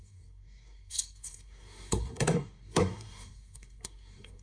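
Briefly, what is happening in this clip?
Hands at work with a roll of tape: tape being pulled off the roll and pressed onto the metal footwell. Among the rustles are a few sharp knocks and thuds.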